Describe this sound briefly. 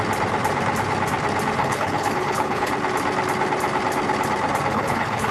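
Riccar 987 portable electric sewing machine running steadily while stitching a decorative pattern, its needle mechanism making a fast, regular ticking.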